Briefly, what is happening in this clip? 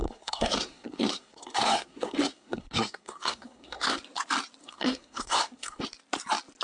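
Biting into a hard block of frozen ice and chewing it: loud, crisp crunches in quick irregular runs, with short pauses between bites.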